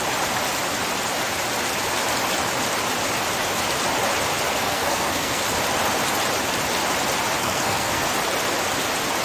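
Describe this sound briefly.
Heavy rain falling in a steady downpour, a dense, even hiss of drops.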